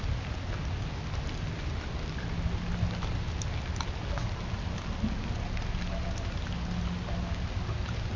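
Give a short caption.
Steady hiss of quiet night woods heard through a trail camera's microphone, with scattered faint ticks and small clicks throughout.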